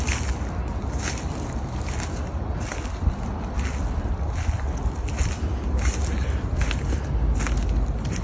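Footsteps crunching on wood-chip mulch at a steady walking pace, about three steps every two seconds, over a steady low rumble.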